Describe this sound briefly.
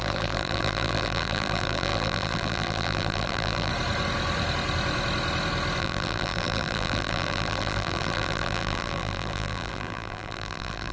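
Landini farm tractor's diesel engine running.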